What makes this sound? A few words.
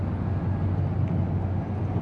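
car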